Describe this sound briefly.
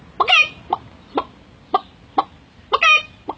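A person imitating a chicken with the mouth.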